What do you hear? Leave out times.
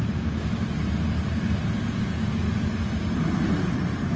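Motocross bike engine running at fairly even revs.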